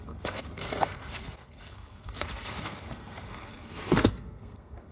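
Rustling and handling noise as a nylon backpack is moved about, in a few irregular bursts, with a louder bump about four seconds in.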